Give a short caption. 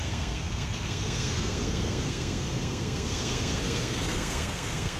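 Ocean shore break surging and foaming in the shallows around a kayak, with wind buffeting the microphone in a heavy rumble.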